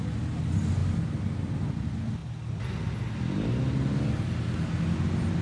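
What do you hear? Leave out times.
Car engines and exhausts running as modified cars roll slowly past.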